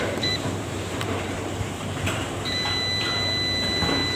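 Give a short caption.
Seaward Solar Power Clamp meter beeping.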